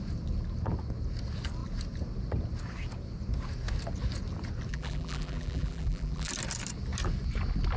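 Low steady rumble of a bass boat on open water, with a few sharp clicks from the angler's tackle. Near the end comes a brief splash-like rush of noise, fitting a bass striking the lure just before the angler reacts to the fish.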